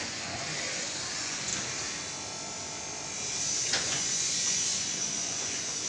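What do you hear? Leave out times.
Veneer sewing machine running: a steady mechanical noise.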